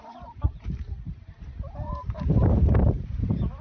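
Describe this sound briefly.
A flock of chickens clucking.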